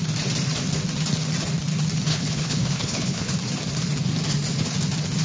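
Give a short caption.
Hail falling on a grassy lawn: a dense, steady clatter of many small impacts, with a low steady hum underneath.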